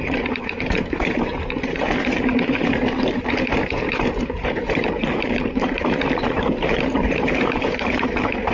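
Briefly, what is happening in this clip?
Commencal Meta mountain bike rolling over a rocky dirt trail: a constant clatter of frame, chain and tyres on stones and roots, with a steady buzz that fits the rear hub freewheeling while coasting.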